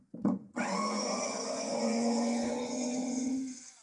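Small cordless screwdriver motor running steadily for about three seconds, starting about half a second in after a few light knocks, its pitch stepping up slightly partway through, as it drives a screw in the carbon-fibre sheet clamped to the CNC bed.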